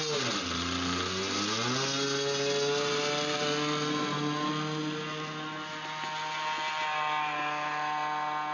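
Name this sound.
model airplane engine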